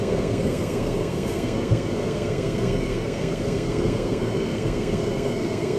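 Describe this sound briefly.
Cabin noise inside a Chery Tiggo 7 Pro rolling slowly over a wet, muddy dirt track: a steady low rumble of tyres and drivetrain.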